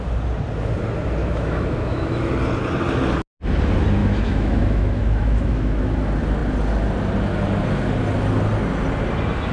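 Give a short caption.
Street traffic: a steady hum of motor-vehicle engines and tyres.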